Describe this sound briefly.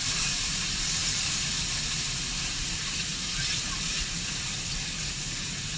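Turkey meat sizzling as it browns in a hot skillet with olive oil, a steady frying hiss.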